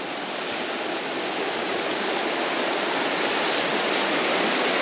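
Shallow rocky stream rushing over riffles, a steady hiss of running water that grows gradually louder.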